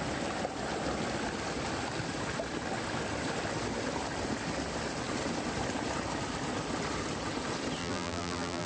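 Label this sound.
flowing water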